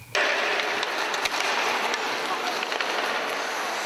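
Live ice-hockey rink sound: a steady hiss of skates on the ice, starting about a third of a second in, with scattered faint clicks of sticks and puck.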